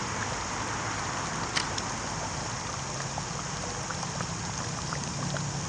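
Sauce simmering in a cast-iron Dutch oven: faint scattered pops and ticks, one sharper tick about one and a half seconds in, over a steady low hum.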